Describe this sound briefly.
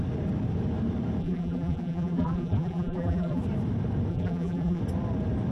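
Steady cabin rumble of an Embraer 175 taxiing on its twin turbofan engines, mostly a deep, dense noise.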